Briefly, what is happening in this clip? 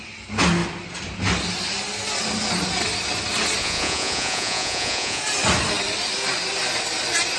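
Cow mooing.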